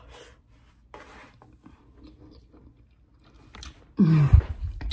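A person chewing food, with soft crunching mouth noises. A little after four seconds in, a short hum from the eater, falling in pitch, is the loudest sound.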